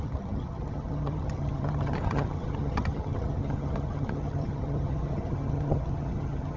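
Vintage car's engine running with road noise, heard from inside the cabin, getting louder about one and a half seconds in, with a few light knocks and rattles.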